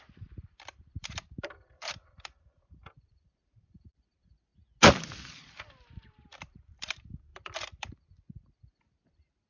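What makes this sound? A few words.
rifle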